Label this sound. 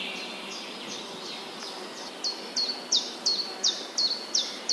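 bird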